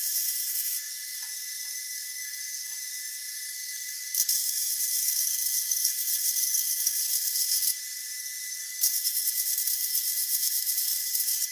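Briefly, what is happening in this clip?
MIG welder (Hobart Handler 190) laying a series of short welds on steel.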